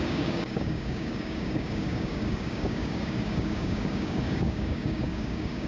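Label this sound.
workshop machinery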